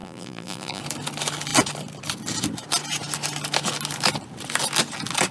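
Pocket knife blade slicing open a plastic bubble mailer: irregular crackling and crinkling of the plastic, with a few sharper snaps.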